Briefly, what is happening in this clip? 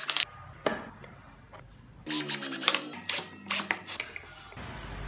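Carved wooden car parts knocking and rubbing against each other as they are handled and fitted together: two bursts of rapid wooden clattering, a couple of single knocks.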